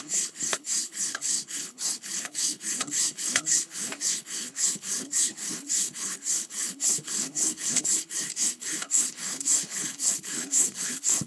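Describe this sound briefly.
Bow drill running fast.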